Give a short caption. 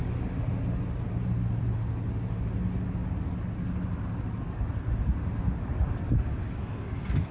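Distant crop-spraying helicopter droning low over the fields, with wind buffeting on the microphone and a few sharp knocks. A steady, evenly pulsed high chirping of insects runs through most of it.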